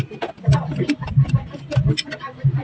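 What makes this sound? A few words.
hand tools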